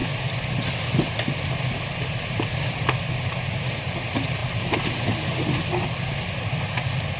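Comic books being handled and lifted out of a cardboard box: paper sliding and rustling, with a few light knocks, over a steady low hum.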